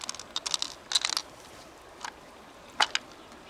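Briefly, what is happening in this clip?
Hands working freshwater mussel shells and pearls: scattered sharp clicks and knocks, with short bursts of splashing water.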